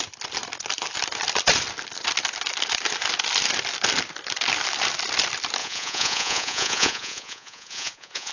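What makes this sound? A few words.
plastic bag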